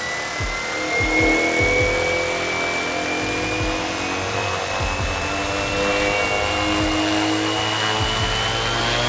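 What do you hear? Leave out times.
Large 3D-printed Halbach-array brushless motor spinning a 16-inch propeller on a 4-cell battery in a thrust test.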